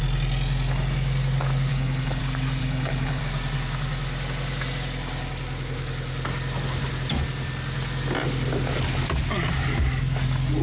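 Suzuki 4x4's engine running steadily at low revs with a low hum, the vehicle moving along a dirt track. A few sharp knocks and thumps come in the last few seconds, the loudest near the end.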